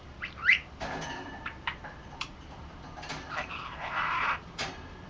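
Young budgerigar chattering to itself: a sharp rising chirp about half a second in, then soft warbling chatter broken by a few short clicks.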